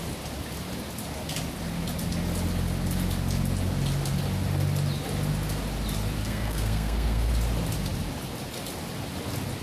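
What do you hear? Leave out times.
Steady light rain falling on trees and ground, with scattered sharp drips.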